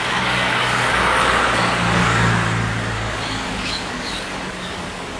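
Background noise with a low hum that swells for a couple of seconds and then fades, with a few faint high chirps over it.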